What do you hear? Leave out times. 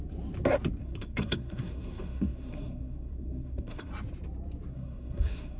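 Steady low hum of a car idling, heard from inside the cabin, with scattered short clicks and knocks.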